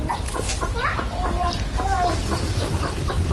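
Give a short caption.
A run of short chirping, clucking animal calls, some gliding up or down in pitch, with small clicks in between.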